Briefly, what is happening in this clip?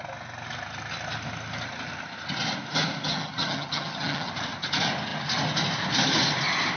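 Swaraj 735 FE tractor's three-cylinder diesel engine running as it pulls an empty steel trailer over rough ground, with short knocks and rattles.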